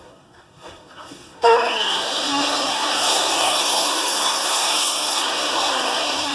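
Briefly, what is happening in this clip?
A few light knocks.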